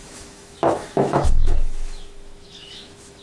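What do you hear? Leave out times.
Small steel parts, among them a drill chuck, set down and knocked on a wooden workbench top.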